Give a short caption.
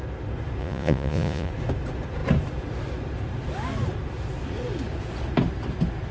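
A pickup truck's cabin: a few sharp clicks and knocks as the driver shifts about and pulls the seatbelt across, over a steady low hum.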